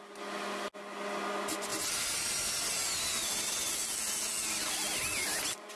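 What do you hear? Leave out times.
Cordless drill boring holes through the generator's metal frame for the gas regulator mounting. A short run comes first.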